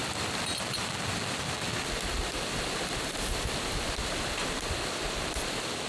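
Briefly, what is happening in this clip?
Steady rain falling on the tarp overhead, with a handful of sharp metal clinks from a titanium camping pot, its lid and utensils being handled.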